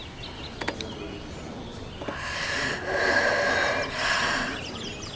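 A woman smoking a cigarette takes a long, breathy breath, a hiss of a couple of seconds that swells and fades in the middle.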